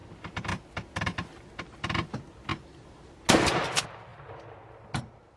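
A run of sharp clicks and taps, then one loud shotgun blast a little past halfway that fades out over about half a second, as a tom turkey is shot. A single sharp knock follows about a second and a half later.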